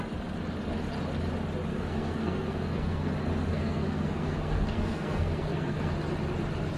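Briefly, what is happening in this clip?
Street ambience with a vehicle engine running.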